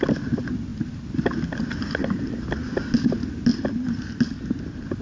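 Airsoft gunfire and BB hits: about a dozen sharp snaps and clacks at irregular intervals.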